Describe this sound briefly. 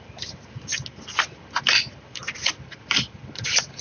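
Baseball trading cards being flipped through one at a time by hand.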